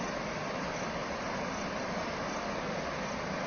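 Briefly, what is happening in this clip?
Steady roar of a waterfall and the white-water cascade below it, heard from across a gorge as an even rushing.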